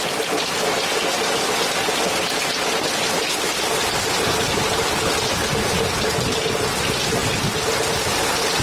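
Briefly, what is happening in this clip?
Hard rain pouring onto a swimming pool's water and a paved patio: a dense, steady patter of drops.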